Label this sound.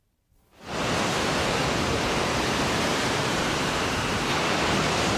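ocean waves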